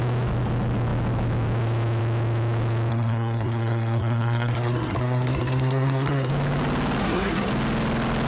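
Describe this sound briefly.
Stock car's racing engine heard from inside the cockpit, very loud and overloading the recording.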